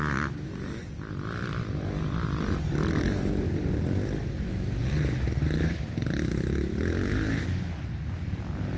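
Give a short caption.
Several motocross dirt bikes revving and changing pitch as they ride the track and pass one after another.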